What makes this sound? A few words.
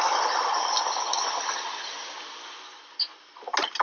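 pickup truck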